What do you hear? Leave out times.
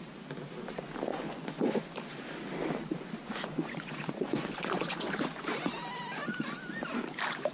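Oars of a one-man pontoon boat dipping and pulling through calm water in uneven strokes: swishes and splashes, with occasional sharp knocks of the oars in their mounts.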